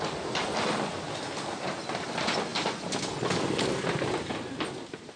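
A motorbike crossing an old, rusty suspension bridge, its deck rattling and clattering under the wheels. The clatter builds to its loudest as the bike passes close by, about two and a half to three and a half seconds in, then fades away.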